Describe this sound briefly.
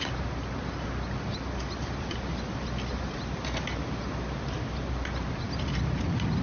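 Distant thunder from an approaching thunderstorm.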